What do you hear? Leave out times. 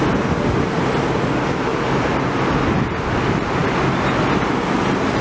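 Metro-North M8 electric multiple-unit train running past the platform close up: a steady, loud rumble of wheels on rail with motor noise.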